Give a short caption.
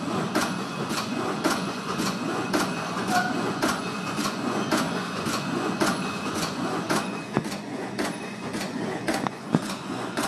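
Glass-bottle printing machine running steadily, printing six colours on 1-litre glass beer bottles.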